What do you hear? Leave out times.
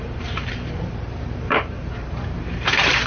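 A new deck of stiff tarot cards being hand-shuffled: a few sharp clicks and taps as the cards are knocked together.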